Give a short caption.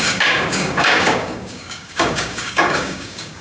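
Heavy banging of metal during elevator demolition.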